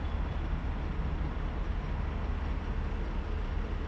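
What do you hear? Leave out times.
Paris Métro Line 6 rubber-tyred train running on the viaduct overhead.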